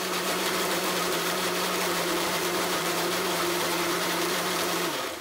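Electric mixer grinder (mixie) running at full speed with a steady whir and hum, grinding cooked spinach and masala into a thick paste with no water added. It is switched off about five seconds in and winds down.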